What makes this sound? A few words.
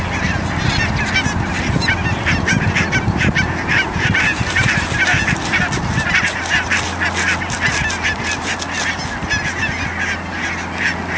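geese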